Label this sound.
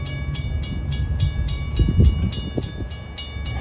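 crossing bell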